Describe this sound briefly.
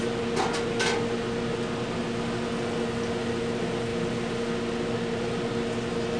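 Steady machine hum of the food truck kitchen's equipment, with scattered clinks and knocks of utensils and pans as the cook works at the range and griddle.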